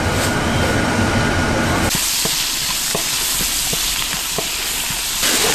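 Large pots of soup boiling hard over gas burners: a steady steam hiss with small bubbling pops, changing abruptly twice.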